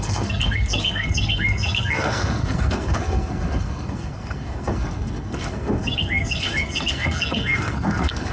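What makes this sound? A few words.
birds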